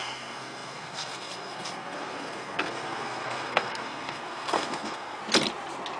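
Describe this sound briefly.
Handling noises in a tractor cab: scattered clicks and knocks as a person climbs into the seat and reaches for the key switch.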